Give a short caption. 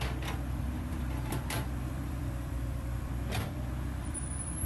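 Caterpillar E120B excavator's diesel engine running steadily as it digs and dumps mud.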